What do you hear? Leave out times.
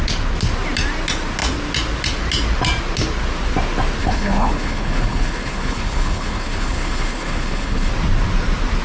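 Tent pegs being driven into the ground with the back of a Fiskars X7 hatchet used as a hammer.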